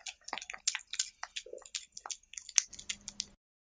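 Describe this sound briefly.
A cat chewing and licking food from a taco of diced cucumber, tomato and meat, heard close up as a quick run of small wet clicks and crunches.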